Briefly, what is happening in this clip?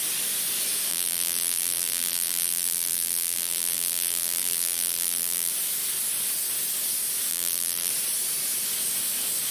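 Air-driven gravity-feed spray gun spraying primer.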